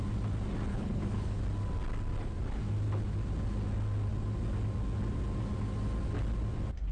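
Motorboat running flat out at planing speed: a steady low engine drone under rushing water and wind buffeting the microphone. It cuts off abruptly just before the end.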